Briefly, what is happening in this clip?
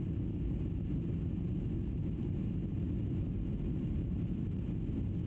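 Steady low rumble of a jet airliner's engines and rushing air, heard inside the passenger cabin.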